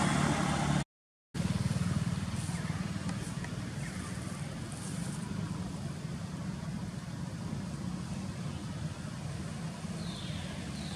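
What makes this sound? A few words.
ambient noise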